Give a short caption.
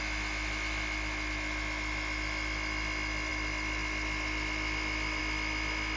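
Flex cordless random orbital polisher with a microfiber pad running at a steady speed, working polish across a painted hood panel. Its motor holds one even pitch throughout.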